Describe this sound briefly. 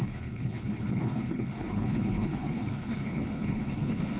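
Nissan GQ Patrol's 4.2-litre six-cylinder diesel engine running steadily, heard from beneath the chassis, with water sloshing and splashing around the tyres as the truck drives through a shallow crossing.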